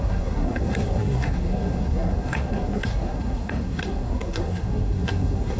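Scattered, irregular light clicks and ticks of a Ryobi Adventure 120 fishing reel's metal frame plate and parts knocking against its plastic side cover as they are fitted together by hand, over a steady low hum.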